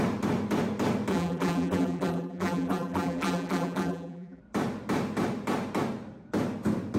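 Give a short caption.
Hammer blows on metal during frame building. A few separate strikes come first.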